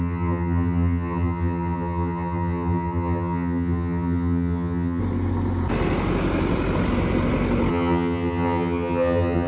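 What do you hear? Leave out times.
Diesel engine of a JCB 3DX backhoe loader running steadily while it works.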